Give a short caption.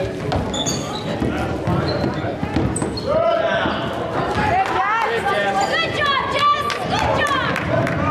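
Basketball game on a hardwood gym floor: the ball bouncing and sneakers squeaking as players run.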